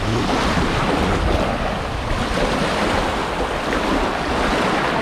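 Sea waves washing onto the shore, a steady surf wash, with wind buffeting the microphone.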